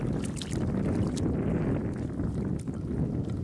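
Wind buffeting the microphone outdoors, a steady low rumble, with a few light crackles about half a second in.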